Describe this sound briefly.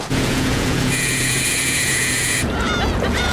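Birds calling.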